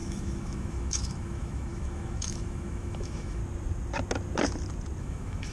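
A few short, sharp clicks and knocks from handling gear at an open plastic tackle box and picking up a fishing rod, the loudest near the end. A steady low rumble lies underneath.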